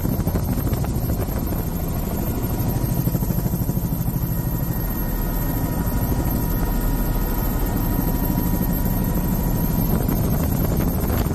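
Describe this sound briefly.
Tour helicopter's rotor and engine running steadily in flight, a dense low drone with a fast rotor flutter.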